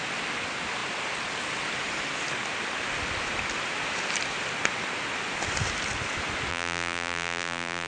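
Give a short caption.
Steady rush of flowing river water.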